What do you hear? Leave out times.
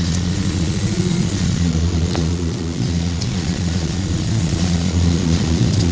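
Interior sound of a Wright StreetLite Max micro-hybrid bus pulling away and accelerating: diesel engine and drivetrain running loud, with a whine that climbs in pitch and drops back several times as the automatic gearbox changes up. The gearbox is one the owner says sounds dodgy and in urgent need of replacement.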